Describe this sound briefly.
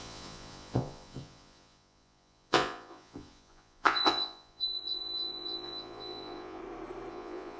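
A stainless steel saucepan clinks and clanks as it is handled and set down on an induction cooktop.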